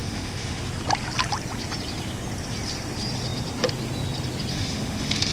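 Kayak paddle strokes on calm water: light splashes and a few separate drops falling from the paddle blades, over a steady low hum.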